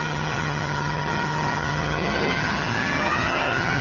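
Hyundai Venue SUV's engine revving hard as the car strains to pull out of deep mud. Its whining pitch climbs slowly, then drops away abruptly near the end.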